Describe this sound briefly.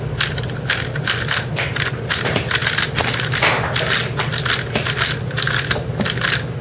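Homemade Lego rubber-band pistol firing rubber bands in semi-automatic.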